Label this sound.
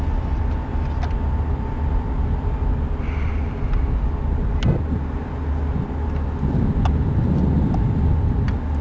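machinery hum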